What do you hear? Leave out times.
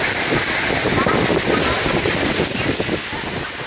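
Gusty wind buffeting the microphone over the wash of waves breaking on a lakeshore, rough and uneven throughout.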